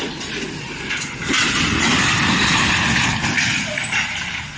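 Zoomlion truck crane's diesel engine running as the crane drives by. It comes as a continuous rough noise that grows louder about one and a half seconds in and eases off near the end.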